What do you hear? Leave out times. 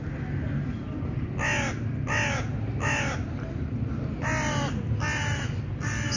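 A crow cawing in two runs.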